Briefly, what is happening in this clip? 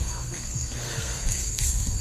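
Outdoor rural ambience: a steady high-pitched insect drone with a few faint short chirps over a choppy low rumble.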